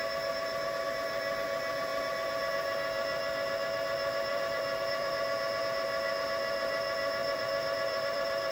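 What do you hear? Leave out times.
Brushless motor spinning a Ford F-150 truck alternator through a pulley, running with a steady whine made of one strong tone and several higher overtones, while the alternator charges the battery.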